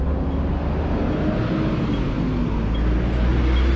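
Box truck's engine running as it drives close past in street traffic, its engine note rising slowly, over a heavy low rumble of traffic and wind on the microphone. Short high beeps, about one every 0.8 s, come from a pedestrian crossing signal.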